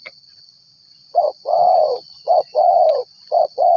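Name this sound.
dove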